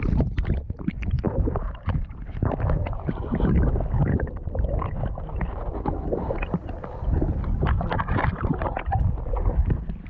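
Creek water heard through a submerged camera's microphone: muffled gurgling and low rumbling, broken by many small knocks and clicks.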